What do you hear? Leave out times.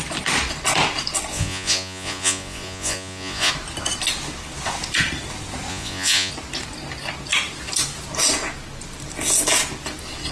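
Close-up eating sounds: chewing, with chopsticks clicking against a porcelain rice bowl in short, irregular taps, several close together at times.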